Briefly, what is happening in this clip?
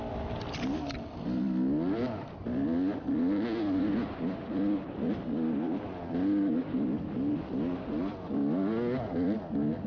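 Dirt bike engine revving up and down continually as it climbs a snowy trail.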